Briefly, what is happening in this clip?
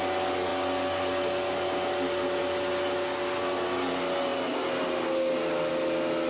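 Bosch Aquatak electric pressure washer running steadily while jet-washing an air conditioner's indoor coil.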